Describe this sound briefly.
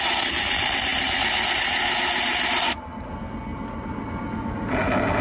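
Stone lathe running with a steady motor hum.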